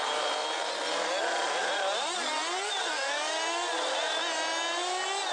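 Auto-rickshaw engine running under a passenger riding in the open cab, its pitch rising and falling as it revs and eases off through traffic.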